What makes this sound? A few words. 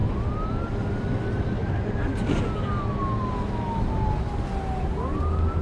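siren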